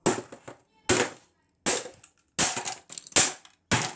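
Hammer striking a small speaker's casing to knock its cover off: about six sharp blows, a little under a second apart.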